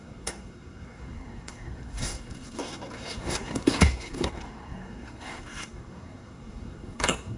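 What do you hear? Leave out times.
Glass coffee pot parts and a wooden stand being unpacked from a foam tray and plastic wrap: light clinks and knocks of glass with rustling.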